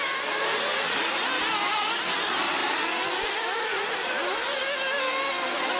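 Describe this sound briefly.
Several 1/8-scale nitro RC buggies' small glow engines running together on track, with overlapping whines that keep rising and falling as each car revs up and backs off.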